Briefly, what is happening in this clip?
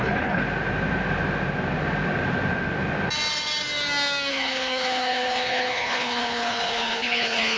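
Oscillating multi-tool cutting with its blade under load: a steady buzzing whine that sinks slowly in pitch.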